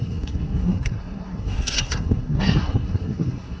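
Wind buffeting the microphone in a steady low rumble, with a few short splashing sounds of water at the kayak about two to three seconds in.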